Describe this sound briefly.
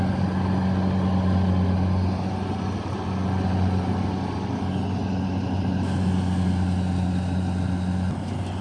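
Kubota combine harvester running close up while it cuts and threshes rice, a steady loud engine hum.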